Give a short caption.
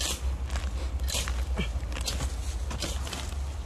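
A long-handled, narrow-bladed iron spade chopping into dry, straw-covered soil to dig out a burrow.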